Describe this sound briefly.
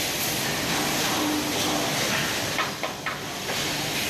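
Steady din of food-packing line machinery and conveyors on a factory floor.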